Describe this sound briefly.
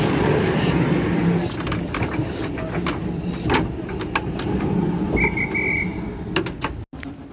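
Narrow-gauge steam locomotive passing close by.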